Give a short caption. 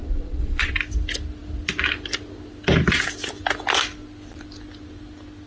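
Scattered light clicks and a few louder knocks of small metal parts as a DeWalt impact driver's quick-release bit holder is worked and taken apart by hand. The bit holder is this driver's fault.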